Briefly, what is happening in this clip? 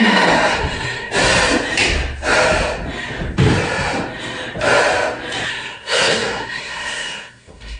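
A woman breathing hard through a kettlebell swing, clean and reverse-lunge set, with sharp exhalations and gasps in quick succession at each rep.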